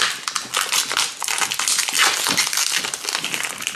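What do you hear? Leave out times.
Clear plastic packaging bag crinkling and crackling irregularly as an accelerator pedal is worked out of it by hand.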